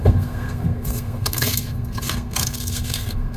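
Small handling noises at a workbench: a scattered string of light clicks and rustles, about a dozen over four seconds, with a faint steady hum underneath.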